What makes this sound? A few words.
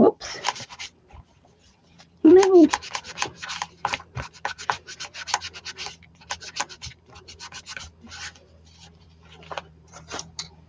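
paper rubbing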